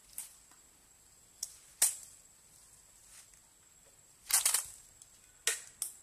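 A short sharp crack about two seconds in, the loudest sound, fits a fish-dart rifle being fired. A quick run of snaps and crackles follows near the middle, and two more cracks come near the end, as dry bamboo and sticks are stepped on and broken.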